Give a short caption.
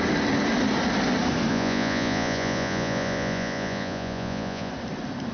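A Tatra T3 tram running past close by, its motors and wheels on the rails giving a steady hum with whining tones that fade away.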